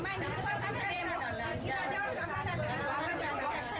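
Several women talking loudly over one another, their voices overlapping without a break.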